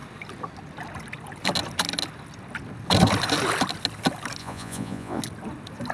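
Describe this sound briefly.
Water lapping around a small outrigger canoe, with wind on the microphone.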